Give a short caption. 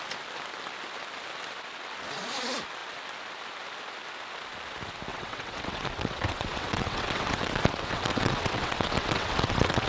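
Rain falling on the fabric of a Pomoly hot tent, heard from inside.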